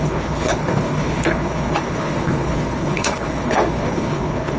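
Light clicks and taps of small tools and parts handled at a circuit board while new surface-mount capacitors are being fitted. About six sharp ticks come at uneven intervals over a steady low hum.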